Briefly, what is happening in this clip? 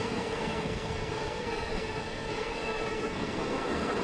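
Railroad tank cars rolling past at speed, their steel wheels clicking over the rail joints with a steady rumble and a steady ringing tone on top.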